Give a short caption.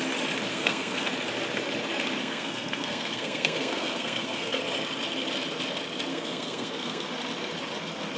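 OO gauge model locomotive running along the layout's track: a steady whir of its electric motor and wheels on the rails.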